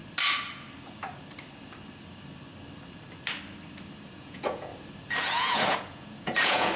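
Workshop tool sounds: a few scattered clicks and knocks, a short steady mechanical whir about five and a half seconds in, and a louder rasping burst about a second later.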